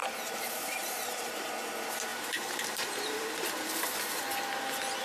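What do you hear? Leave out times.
Spatula stirring and scraping sticky glutinous rice through thick coconut-milk and sugar syrup in a non-stick wok: irregular clicks, knocks and wet scrapes as the spatula hits the pan, over a steady hiss from the simmering mixture.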